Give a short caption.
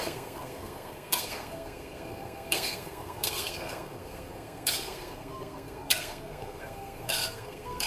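Spatula stirring vegetables frying in oil in a wok, over a steady sizzle.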